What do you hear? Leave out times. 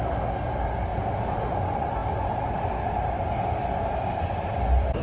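Taipei metro train car running along an elevated line, heard from inside.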